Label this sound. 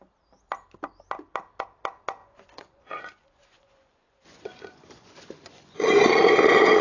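hammer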